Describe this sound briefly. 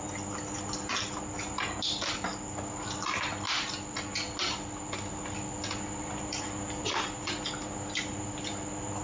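Close-miked eating: irregular wet mouth clicks and smacks of chewing, with light clinks of a spoon and chopsticks against a metal rice bowl. A steady high-pitched whine and a low hum sit underneath.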